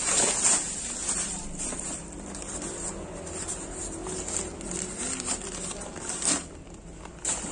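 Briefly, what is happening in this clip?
Black plastic and bubble-wrap packaging crinkling and rustling as a parcel is cut open with scissors and torn apart by hand, with frequent sharp crackles.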